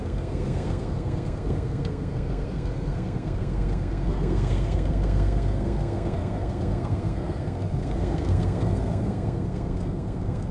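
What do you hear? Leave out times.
Steady low rumble of a moving car's engine and tyres heard inside the cabin.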